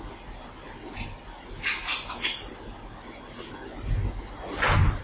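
Scattered metal clicks and clinks of a hex tool working the bolts that join a brush cutter's shaft to its engine, with a quick run of sharp clicks about two seconds in and a duller knock near the end.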